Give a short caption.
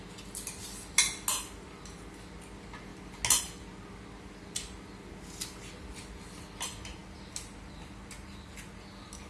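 Chopsticks clicking and scraping against a ceramic rice bowl while eating: scattered light clicks.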